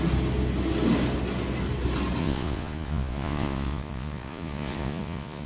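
A steady low engine rumble, like a passing motor vehicle, dies away about two-thirds of the way through. Two faint clicks follow near the end.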